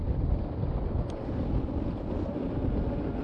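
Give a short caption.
Heavy wind buffeting a moving camera microphone, mixed with the scrape of a snowboard edge carving across firm, wind-packed snow.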